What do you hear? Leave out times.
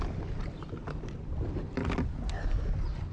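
Water lapping against a bass boat's hull.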